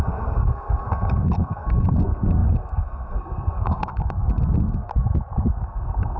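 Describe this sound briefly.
Flowing river water heard through a camera sitting underwater: an uneven low rumble and gurgle that swells and dips, with a faint steady high tone running through it and scattered sharp ticks.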